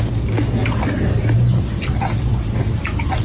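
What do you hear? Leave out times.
Close-up chewing of a mouthful of food.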